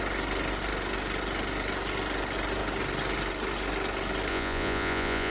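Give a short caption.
Film projector running.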